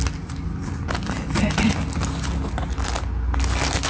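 Thin plastic packaging bag crinkling and rustling in irregular crackles as it is handled.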